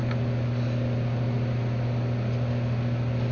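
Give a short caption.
Steady low hum of a running machine, even in level throughout.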